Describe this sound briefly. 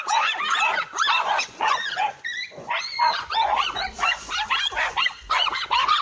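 A pack of dogs barking and yelping almost nonstop, many short overlapping calls from several dogs at once, as they attack a cornered lizard.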